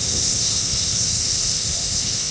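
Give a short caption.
Steady high hiss with a low hum beneath it: the background noise of the room and recording.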